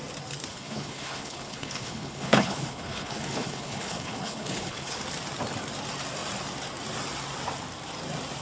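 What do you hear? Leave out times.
Steady low hum of a flow wrap packaging machine, with scattered light clicks.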